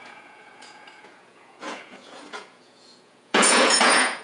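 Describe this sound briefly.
Irregular metal clinks and knocks of hand tools and fittings against a boiler circulating pump as it is fitted and wired.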